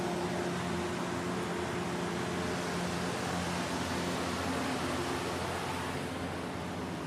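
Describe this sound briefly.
Multiquip DCA150 portable diesel generator running steadily under load at about 1800 rpm, a loud, even engine drone with a steady hum.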